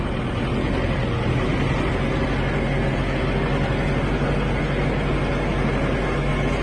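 Steady vehicle engine rumble with broad noise over it, continuous and unchanging, that breaks off abruptly just before the end.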